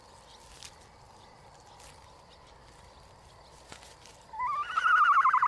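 A single loud whinny-like animal call near the end, rising briefly and then falling with a rapid quaver, about a second and a half long. A few faint clicks come before it.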